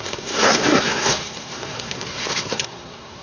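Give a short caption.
Rustling of dry grass and a wool blanket as a seated person shifts about.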